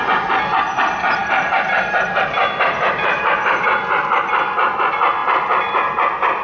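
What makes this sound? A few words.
model train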